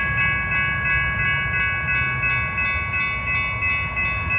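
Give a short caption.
Horn of an approaching BNSF freight locomotive sounding one long steady chord, over a low rumble.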